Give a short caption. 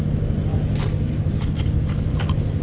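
A steady low machine drone, with a few sharp taps as soldier bricks are knocked down into line with a trowel.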